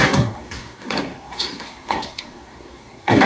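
A few faint, short clicks and taps of plastic parts being handled, as the trigger and spring are worked into a pressure-washer spray gun's plastic housing, with a brief louder rubbing noise near the end.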